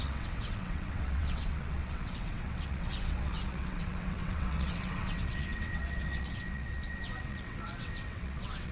Birdsong, Traffic Sound, The weather is very hot
Kaohsiung City, Taiwan, 15 May 2014